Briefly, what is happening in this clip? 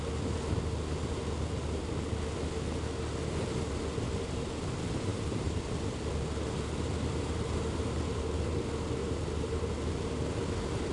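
Motorcycle cruising steadily along a road: the engine running at an even speed under wind and tyre noise, with a steady low hum.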